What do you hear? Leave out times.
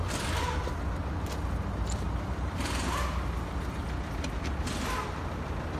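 Handling noise and footsteps as the camera is carried out of a camper bus, over a steady low rumble.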